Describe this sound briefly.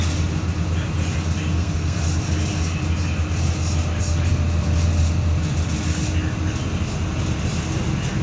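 Volvo B7RLE bus in motion, heard from inside the cabin: its rear-mounted six-cylinder diesel engine runs with a steady low drone over road noise, its pitch rising and falling gently as the bus speeds up and slows.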